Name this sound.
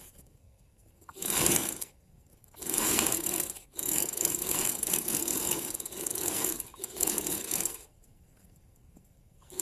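sewing machine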